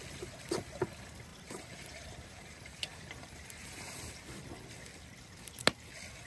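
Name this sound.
campfire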